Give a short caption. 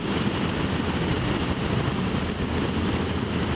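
SNCB class 13 electric locomotive approaching and passing with a freight train of steel-coil wagons.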